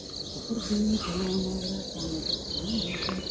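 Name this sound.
insects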